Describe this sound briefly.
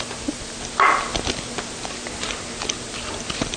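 Silicone spatula scraping thick brownie batter out of a glass bowl into a metal baking pan.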